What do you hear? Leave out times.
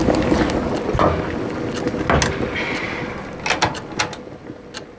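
Kitchen handling sounds.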